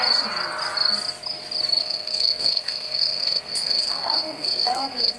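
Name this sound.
cricket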